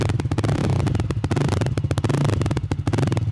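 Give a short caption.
Jawa 42 Bobber's single-cylinder engine idling through an aftermarket Venom exhaust, with a steady, even, fast exhaust beat.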